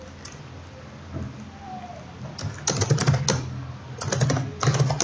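Computer keyboard typing in quick bursts of keystrokes, starting about two and a half seconds in after a quiet stretch.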